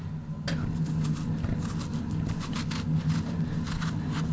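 Kitchen knife paring the skin off a pumpkin slice, with faint short scraping cuts and a click about a second in, over a steady low hum.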